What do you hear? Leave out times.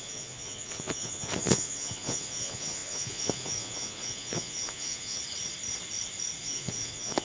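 Crickets and other night insects chorusing: a steady, evenly pulsing high trill. A few sharp clicks break in.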